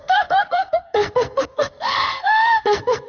breakup vocal remix 140 bpm
I took a selection then chopped, sequenced, and leveled it to a 4-bar loop at 140 bpm. since it's all eighth notes, it could work at 70 bpm for dubstep.
Sounds freakin' nuts if you double the pitch :)
"Break up: You're sorry?" by AmeAngelofSin
female, 140, vocals, loop, bpm